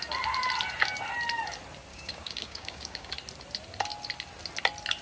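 A rooster crowing once, a long call of nearly two seconds, followed by two short calls about four and five seconds in. Light crackling of oil frying runs underneath.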